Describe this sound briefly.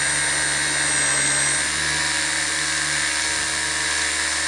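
T 250 RC helicopter in flight, heard from a camera mounted on its frame: a loud, steady whine made of many tones at once.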